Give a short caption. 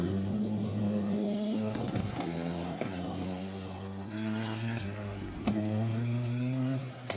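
Rally car engines running hard on a gravel special stage, revving up and dropping back through gear changes as the cars drive away.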